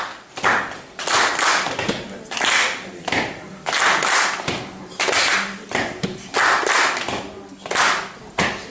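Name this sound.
clapping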